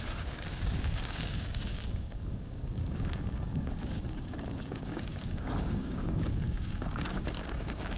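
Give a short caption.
Heavy rumble of wind buffeting a moving microphone, with rattling and crunching over a loose, rocky trail and scattered sharp knocks during a fast descent.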